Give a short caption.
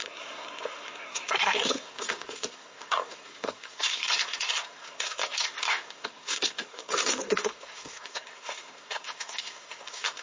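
Hand work on a plastic sheet at a metal workbench: rubbing, scraping and the clatter of tools being picked up and set down.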